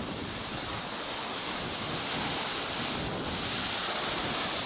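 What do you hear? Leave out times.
Storm surf: a rough sea with waves breaking continuously against a rocky shore, in a steady roar with no single standout crash. Strong wind rumbles on the microphone underneath.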